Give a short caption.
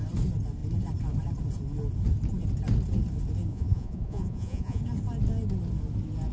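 Car cabin noise while driving downhill: a steady engine and tyre rumble, with muffled talk, likely from the radio, running underneath.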